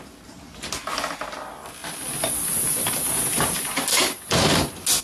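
A glass-panelled house door being opened and handled, with a high hiss for a couple of seconds, then a few sharp knocks and one heavier thump about four seconds in.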